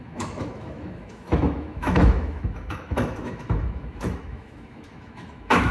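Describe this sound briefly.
Irregular knocks and clunks of speaker-mounting hardware being handled and fitted in a pickup truck bed.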